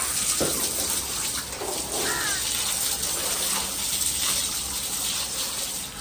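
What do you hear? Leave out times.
Water spraying steadily from a garden hose and splashing down onto people and a concrete floor, a continuous hiss.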